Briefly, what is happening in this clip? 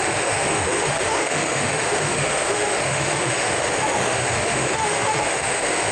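Steady rushing of a shallow river flowing over riffles.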